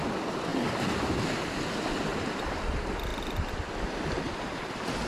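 Small surf waves breaking and washing up the beach, with wind buffeting the microphone.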